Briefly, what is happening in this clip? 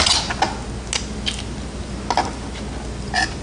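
Steak knife and fork cutting slices from a cooked steak on a plastic cutting board: scattered short clicks and scrapes of the blade and tines on the board.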